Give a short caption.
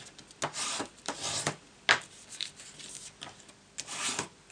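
Stiff cardstock being folded by hand and its creases rubbed down, the card sliding and scraping on the work mat in a run of irregular rubbing strokes.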